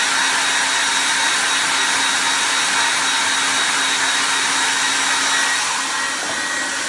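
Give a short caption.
Hair dryer blowing steadily, drying a freshly brushed ink wash.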